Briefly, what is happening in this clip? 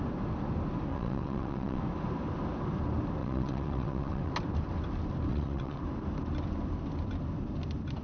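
Steady rumble of a car driving, heard from inside the cabin: engine and tyre noise.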